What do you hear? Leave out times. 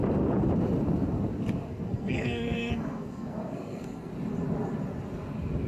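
Rustling and dragging of a fabric trailer cover being pulled over a travel trailer's roof, with scattered clicks and uneven wind rumble on the microphone.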